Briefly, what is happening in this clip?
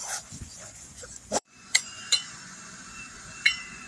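Metal cups and ladles hanging from a puppy play frame clinking and ringing as puppies knock and tug at them: irregular sharp clinks, a dozen or so, each with a short metallic ring.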